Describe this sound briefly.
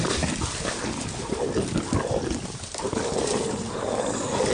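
Loud, rough animal-like growling and roaring in irregular swells, like a beast on the hunt.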